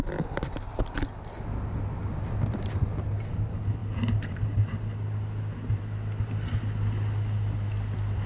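A steady low motor hum, with scattered knocks and rattles from handling fishing gear in an inflatable boat.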